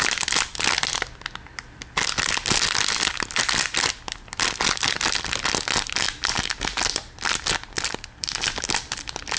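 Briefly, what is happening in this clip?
Dense crackling, crinkling noise in long phrase-like runs broken by brief pauses. It serves as the voice of a monster puppet whose words are given only as subtitles.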